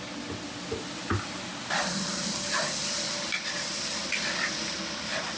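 Diced filling frying in a large cast-iron kazan, sizzling steadily while it is stirred and scraped with a wooden spatula. A few sharp knocks of the spatula against the pot come through, and the sizzle grows brighter a little after one and a half seconds in.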